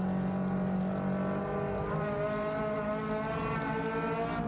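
Four-cylinder race car's engine running under load, heard from inside the cockpit, its pitch edging up over the last couple of seconds.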